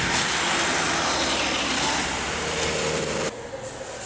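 A minibus engine running, with roadside traffic noise, as a passenger boards. The sound cuts off abruptly about three and a half seconds in, leaving quieter room tone.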